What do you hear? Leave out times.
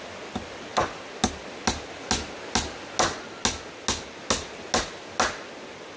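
A hammer striking wood.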